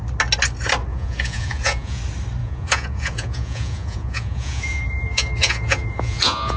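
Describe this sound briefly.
Scattered sharp metallic clicks and clinks of hand tools and the oil-pan drain plug being handled, as the drain plug goes back into the pan.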